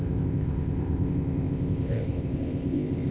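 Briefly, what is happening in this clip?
Airliner cabin noise on descent: a steady low drone of engines and airflow heard from inside the cabin, with a faint steady whine above it.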